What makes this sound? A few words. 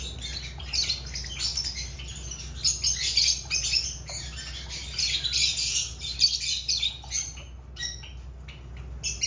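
lovebird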